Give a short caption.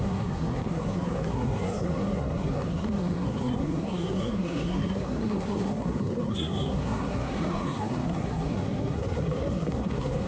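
Steady road and engine noise of a motorcycle being ridden, with a few short horn toots from traffic.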